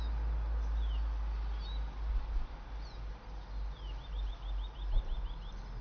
all the mornings of the ... - feb 17 2013 sun
17 February 2013, 09:08